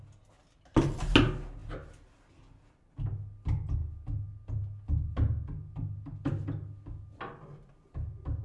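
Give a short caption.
Scattered light clicks and knocks from handling photographic prints and plastic developing trays in a darkroom.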